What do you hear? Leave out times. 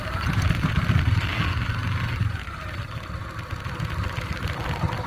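Yamaha 150 cc single-cylinder motorcycle engine pulling away and accelerating up the road, its pitch rising and dropping several times as it goes through the gears.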